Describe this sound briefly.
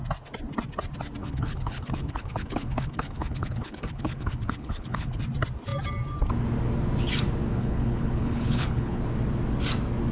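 Hand sanding of primed car bodywork with a sanding block, a rubbing, rasping sound. It starts as a fast run of back-and-forth strokes.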